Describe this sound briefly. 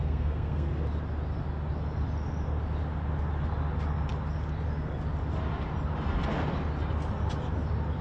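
Steady outdoor city background noise, with distant traffic.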